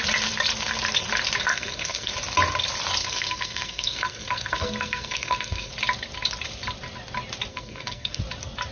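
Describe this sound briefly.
Chicken wings deep-frying in hot oil in a pot: a steady sizzling hiss and crackle.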